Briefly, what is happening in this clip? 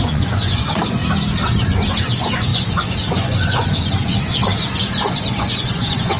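Chicken clucking now and then, with a steady high-pitched whine behind it.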